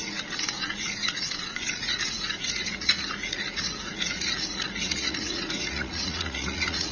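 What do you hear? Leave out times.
A metal spoon stirring thick, cooked custard pudding in a pot, scraping the sides and bottom with small clicks.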